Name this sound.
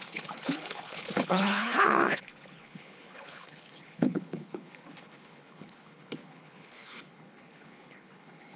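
fish splashing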